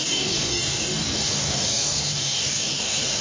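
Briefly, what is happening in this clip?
Steady outdoor city street ambience: an even high hiss under a low traffic rumble.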